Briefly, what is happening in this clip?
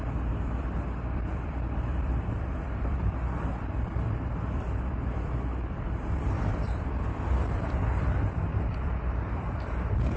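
Steady in-cab noise of a Mahindra Bolero Maxi Truck Plus pickup driving at road speed: a low engine drone mixed with tyre and wind noise.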